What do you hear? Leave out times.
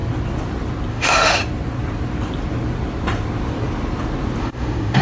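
A spoon scraping and clinking against a saucepan while white sauce is spooned out: a few light clinks.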